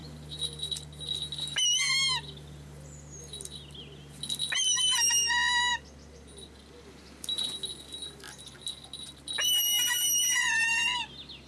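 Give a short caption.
Juvenile Harris's hawk calling: four bursts of rapidly repeated, high-pitched, wavering squeals.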